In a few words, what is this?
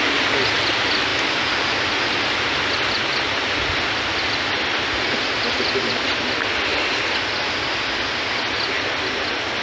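ambience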